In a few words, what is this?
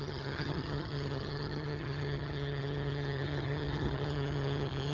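road traffic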